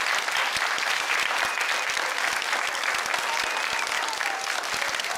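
Audience of schoolchildren applauding: many hands clapping at once, steady throughout.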